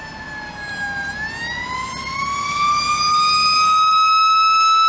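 Fire engine's Federal Q mechanical siren wailing. Its pitch dips a little, then winds up slowly and holds high, and it grows much louder as the truck closes in from behind.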